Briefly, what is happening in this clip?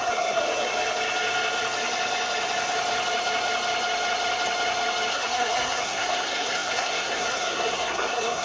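Automated assembly machinery running: a continuous mechanical hum and whine on one steady tone over a noisy rattle.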